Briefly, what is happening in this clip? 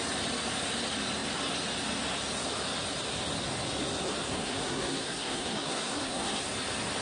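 Pressure washer running, its water jet spraying and rinsing foam off plastic toolboxes.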